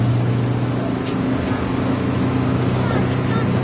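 A steady, low engine hum running without change, with faint voices in the background.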